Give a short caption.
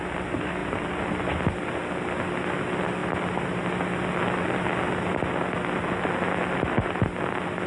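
Steady hiss and low hum of an early-1930s optical film soundtrack, with scattered clicks and pops through it.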